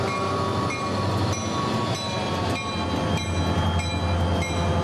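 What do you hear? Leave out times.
Two EMD GP40-series diesel locomotives, each with a 16-cylinder 645 engine, drone steadily as they haul a loaded coal train past.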